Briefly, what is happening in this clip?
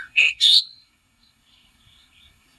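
Oriental magpie-robin (kacer) singing.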